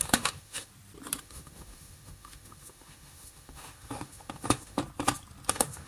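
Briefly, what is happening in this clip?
Light clicks, taps and rustles of hands handling a circuit board, its thin wires and the plastic case of a cassette multitrack recorder.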